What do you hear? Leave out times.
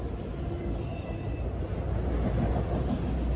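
Freight train of autorack cars rolling past.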